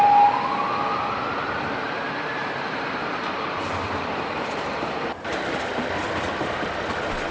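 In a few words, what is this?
engine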